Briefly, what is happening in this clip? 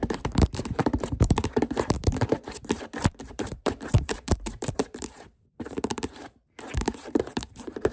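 Long fingernails tapping fast and irregularly on a glossy paper gift bag, mixed with scratching and handling of the bag.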